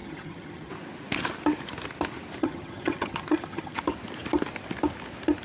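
Footsteps walking at an even pace, about two steps a second, starting about a second in.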